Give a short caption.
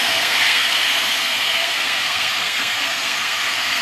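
Home-built 3D printer running mid-print: a steady whirring hiss from its cooling fans and moving motors.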